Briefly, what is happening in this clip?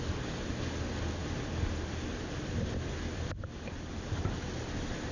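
Wind buffeting the microphone over a steady low rumble.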